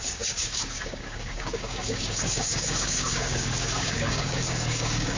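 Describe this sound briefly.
A metal folding-bicycle frame being sanded by hand: runs of quick back-and-forth rubbing strokes, with short pauses between the runs.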